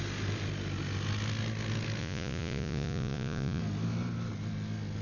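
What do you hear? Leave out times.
Quad bike (ATV) engine running under load as it climbs a sand dune, its pitch rising and falling with the throttle.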